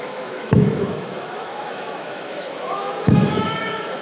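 Two steel-tip darts thudding into a Winmau Blade 6 Triple Core bristle dartboard, about two and a half seconds apart; each is a sharp thud with a short echo from the hall. Crowd voices in the hall rise faintly near the end.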